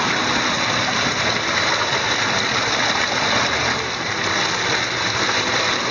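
Meltwater stream rushing steadily through a tunnel in the ice, pouring over ice and rocks.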